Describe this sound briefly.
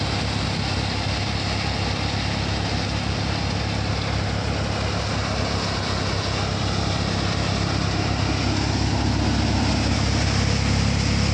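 Tractor-powered threshing machine running steadily while threshing a crop, with the tractor engine's steady hum beneath it.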